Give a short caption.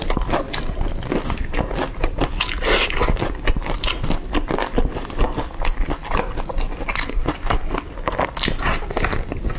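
Close-miked crunching and chewing of crispy fried chicken: a steady run of crunchy bites and chews.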